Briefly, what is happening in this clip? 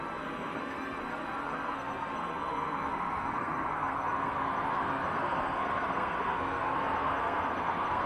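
Jet airliners landing.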